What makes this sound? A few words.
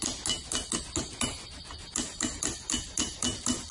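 hammer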